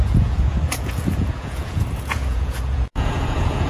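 Low vehicle rumble with a few dull thumps and knocks while a car is being unloaded.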